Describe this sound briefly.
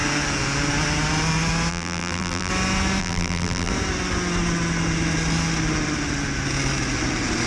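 Cadet kart engine heard close up from onboard, revving up along the straights and dropping sharply as the driver lifts for corners, several times over, with a steady hiss from the wet track underneath.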